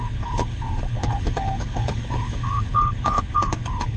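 Glider variometer beeping in a climb: short, evenly spaced beeps about three a second. Their pitch drifts down, rises to its highest about three seconds in, then falls again, tracking the changing strength of the thermal lift. A steady low rush of airflow runs underneath.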